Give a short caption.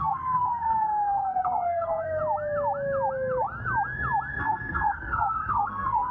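Two emergency sirens sounding together from a police motorcycle escort with ambulances. One is a fast yelp sweeping rapidly up and down. The other is a slow wail that rises sharply, holds.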